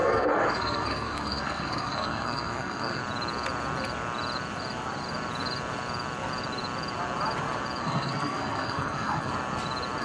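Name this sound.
outdoor ambience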